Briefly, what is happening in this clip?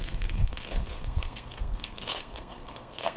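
Foil wrapper of a baseball-card pack being torn open and crinkled by hand, in several sharp crackling bursts.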